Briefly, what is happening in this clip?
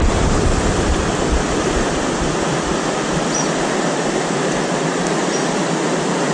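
Steady, even rushing of river water over rocks.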